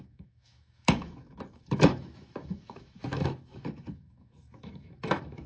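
Plastic clicks and knocks of an LG washing machine's drain-pump filter access cover being handled and pushed back into place: about four sharp knocks, the loudest about one and a half seconds in, with lighter clicks between.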